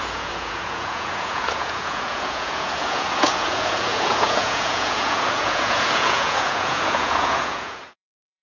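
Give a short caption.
Longboard's urethane wheels rolling fast on pavement.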